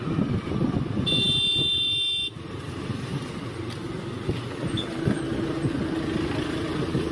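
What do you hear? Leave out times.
Riding on a scooter: engine noise and wind buffeting the microphone.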